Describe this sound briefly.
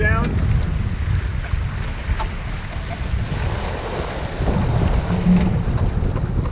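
Wind buffeting the microphone over the rush of water along the hull of a sailboat heeled and moving fast.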